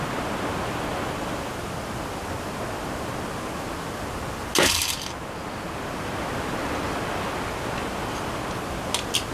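A miniature horn-and-sinew composite crossbow of about 35-pound draw is shot once about four and a half seconds in: a single sharp snap with a short ring after it. A couple of faint clicks follow near the end.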